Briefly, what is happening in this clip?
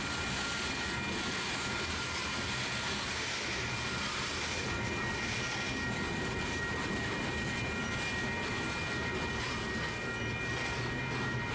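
Covered hopper cars of a freight train rolling past, wheels rumbling and clattering on the rails, with a steady high-pitched ringing tone running over it throughout.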